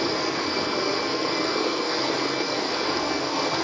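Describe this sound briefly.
Kirby Diamond Edition upright vacuum's motor running steadily, with a rush of exhaust air blowing from its filltube. The loud, even rush carries a thin, steady high whine.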